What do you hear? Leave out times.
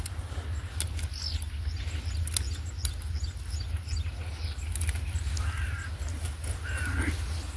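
Light clicks and rustles from hands working a tangled nylon fishing net, over a steady low outdoor rumble.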